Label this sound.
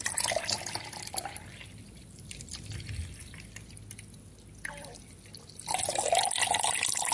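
draining water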